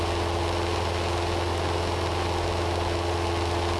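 Cessna 172's piston engine and propeller droning steadily in cruise, a constant low hum with a few faint steady tones above it.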